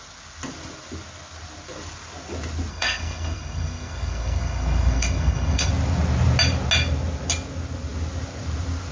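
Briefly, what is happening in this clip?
Kitchen utensils clinking and scraping against a wok while rice noodles are tossed with pork and shredded vegetables.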